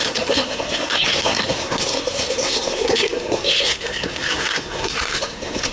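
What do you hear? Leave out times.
A knife scraping and cutting the peel off raw cassava roots, in short rasping strokes.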